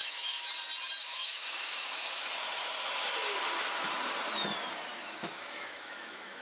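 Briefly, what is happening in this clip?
Makita HS7601 190 mm circular saw, running on a guide rail, cutting through a white-faced sheet panel.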